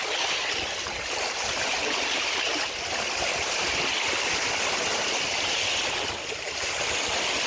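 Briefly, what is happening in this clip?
Choppy sea waves washing and splashing in among old wooden pier pilings: a steady rushing wash that swells and eases a little.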